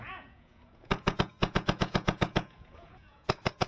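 Wolverine MTW HPA airsoft rifle firing in rapid full-auto bursts, about nine shots a second: a burst of about a second and a half, a short pause, then another burst near the end.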